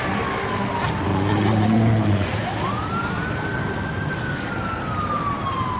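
Emergency vehicle siren wailing over steady street noise. Its pitch sweeps down slowly, climbs quickly about two and a half seconds in, then falls slowly again.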